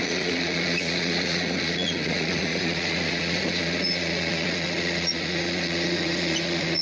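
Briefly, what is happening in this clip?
Crawler bulldozer's diesel engine running steadily under load.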